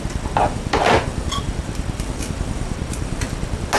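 A few light knocks and clicks from craft pieces being handled on a tabletop, three short taps with the loudest about a second in.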